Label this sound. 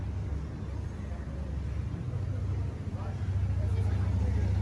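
traffic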